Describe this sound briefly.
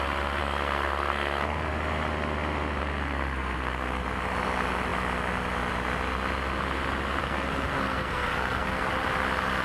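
Paramotor engine and propeller running steadily in flight, its pitch wavering slightly, with wind rushing past the microphone.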